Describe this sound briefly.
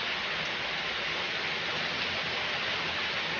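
Heavy rain falling steadily on flooded pavement and leaves: a dense, even hiss that holds level throughout.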